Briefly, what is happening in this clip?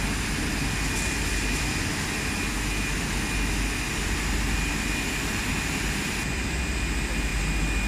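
Plastic foam-profile extrusion line running: a steady machinery drone with a low rumble and a faint high whine that drops out and comes back.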